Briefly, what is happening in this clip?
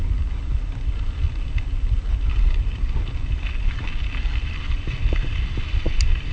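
Mountain bike rolling along a dirt trail: a steady low rumble of tyres and wind on the microphone.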